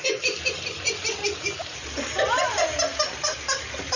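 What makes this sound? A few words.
laughter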